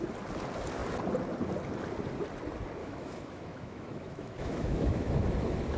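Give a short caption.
Small waves washing against a rocky shore, with wind on the microphone.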